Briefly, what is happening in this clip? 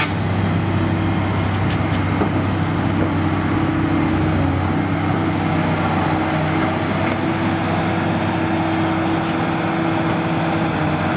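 Komatsu SA6D125E-2 six-cylinder turbo diesel of a 1999 Komatsu PC400LC-6LK excavator running steadily.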